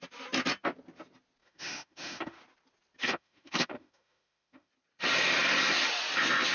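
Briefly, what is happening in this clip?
A cordless drill boring into a pine board in several short separate bursts.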